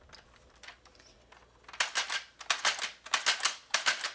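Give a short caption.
Sharp clicking and clacking of hard plastic parts as a Nerf Zombie Strike blaster is handled.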